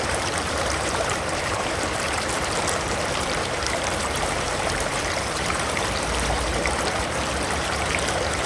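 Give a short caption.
Water flowing steadily, an even rush of running water like a stream, holding at the same level throughout.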